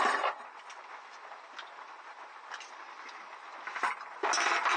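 Plates and cutlery clinking and clattering: one short burst at the start and a denser run of clicks in the last second. Under it runs a steady hiss of rain on the camper roof.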